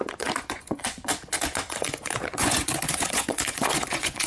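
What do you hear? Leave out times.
Foil blind bag crinkling as it is pulled from the display case and torn open.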